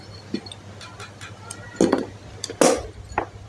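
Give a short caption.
Metallic clinks and light clicks from an old bicycle dynamo, its wires and an LED lamp module being handled.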